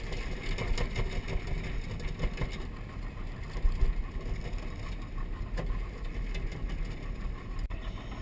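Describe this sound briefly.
Yamaha outboard motor idling steadily on a crawfishing skiff.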